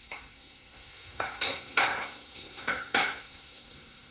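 Chopped onions sizzling in hot oil in an aluminium pressure cooker, stirred with a steel ladle. The ladle scrapes and knocks against the pot about five times in the middle.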